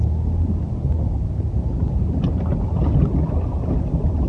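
A car driving through deep floodwater, heard from inside the cabin: a steady low rumble of the engine and water surging underneath the car.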